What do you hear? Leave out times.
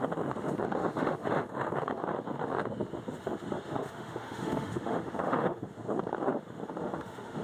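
Wind buffeting a phone's microphone in irregular gusts.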